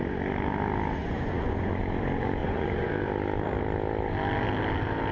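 Motorcycle engine running under acceleration, its pitch climbing, levelling off, then climbing again near the end, over wind rush on the microphone.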